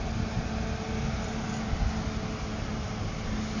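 A steady mechanical hum over a constant rushing noise.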